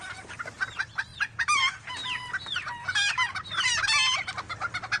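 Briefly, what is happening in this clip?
Several chickens clucking and squawking.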